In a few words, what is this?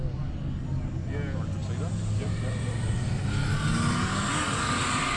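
race car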